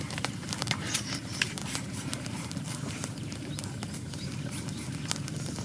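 Small campfire of dry twigs crackling, with sharp pops scattered irregularly over a steady low background noise.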